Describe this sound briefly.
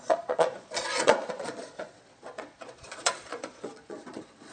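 Thin metal heat shield being pried down off its mounting studs and pulled free.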